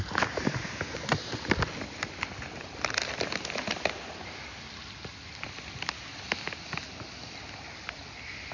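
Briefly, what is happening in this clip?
Pool salt (pure dried vacuum salt) poured from a plastic sack into pool water: crackling and rustling of the bag over a rush of salt and splashing water.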